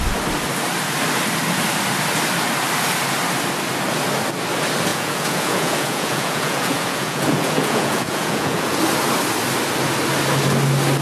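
Steady rush of wind and water as a sailing catamaran runs fast through heavy seas, with a brief low hum about nine and a half seconds in.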